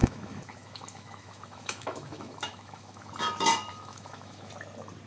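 Mutton curry simmering in a metal pot, a low steady bubbling hiss with scattered small pops. A sharp click comes just after the start, and a ringing metallic clink around three seconds in.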